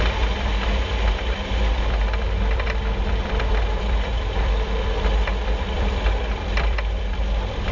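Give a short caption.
Loud steady rumble of road and running gear heard from under the front axle of a moving vehicle.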